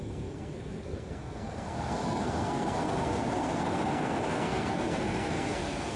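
Heavy surf on a sandy beach: a big wave breaks and washes up the shore, its rush swelling about one and a half seconds in and fading away near the end.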